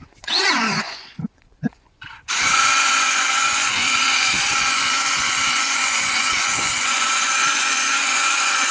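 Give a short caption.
Handheld rotary tool with a burr bit revving in short bursts against the wood, its pitch rising and falling.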